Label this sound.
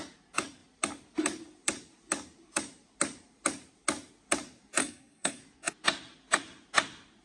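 clicks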